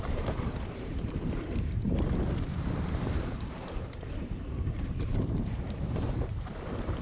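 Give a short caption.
Wind buffeting an action camera's microphone on a mountain bike descending a dirt singletrack, a rumbling rush with the tyres running over dirt and short knocks from the bike over bumps.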